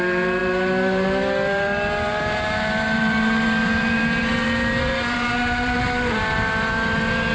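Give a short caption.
Derbi 50cc two-stroke race engine, heard from onboard at speed, revving hard through the gears. The pitch climbs and falls back.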